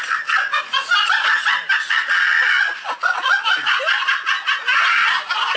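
High-pitched laughter, many quick laughs in a row without a break, cutting off suddenly at the end.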